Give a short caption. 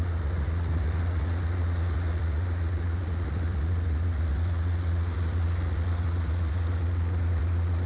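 Heavy diesel engine of a harbour tug running with a steady deep drone over water and wind noise.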